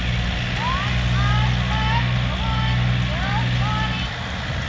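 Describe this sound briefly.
A steady low engine drone runs throughout, with short high chirps scattered over it.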